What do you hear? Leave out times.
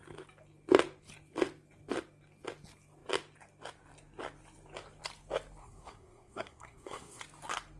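Close-up chewing and crunching of crisp raw vegetables and herbs: a string of sharp, irregular crunches.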